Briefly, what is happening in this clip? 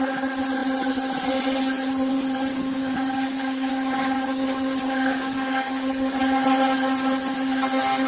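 Tornador Black air-powered cleaning gun running on compressed air, spraying diluted degreaser onto a canvas sneaker. It makes a loud, steady hiss with a hum under it.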